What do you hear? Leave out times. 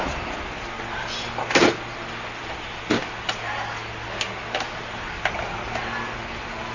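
Scattered clicks and knocks of an electric fan's plastic motor housing being handled and fitted onto its stand pole.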